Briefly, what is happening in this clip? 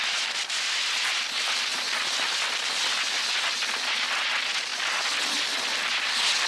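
Steady hiss with many small crackles from a camera mounted on a moving bicycle: the rush of air and road vibration on its microphone while riding.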